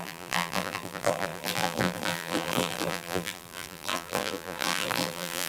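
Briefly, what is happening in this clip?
Fingers handling a cardboard box and its tuck-in flap tabs: irregular small taps, knocks and scrapes of hand on cardboard as the lid is worked open.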